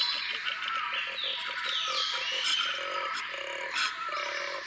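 Koala bellowing: a fast rattling series of rasping pulses for the first few seconds, then three longer snore-like grunts. Birds chirp in the background.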